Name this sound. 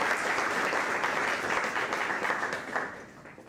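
applause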